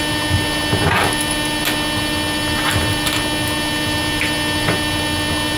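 Steady electrical hum with a few faint, light clicks; the loudest comes about a second in. The clicks are the small parts of a Mighty Mouse scroll-ball assembly being handled while its tiny magnetic rollers are fitted back into place.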